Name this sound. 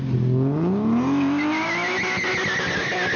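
car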